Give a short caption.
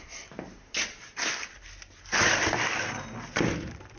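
Metal engine parts being handled and put away.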